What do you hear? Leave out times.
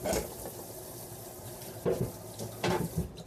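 Kitchen tap running into a sink while a wooden cutting board is washed, with repeated knocks and clunks of the board and hands against the sink.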